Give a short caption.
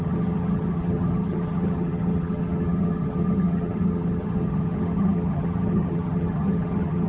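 Cabin noise of a CRJ-200's rear-mounted GE CF34 turbofans running steadily at low power as the jet taxis onto the runway: a constant drone with a strong low hum and a faint steady whine above it.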